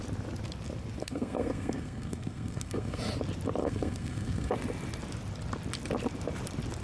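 Garlic cloves dropped one by one into a cast iron Dutch oven of pot roast, each landing with a short soft tap or plop, irregularly spaced, the loudest about halfway through. A low, steady campfire background sits under them.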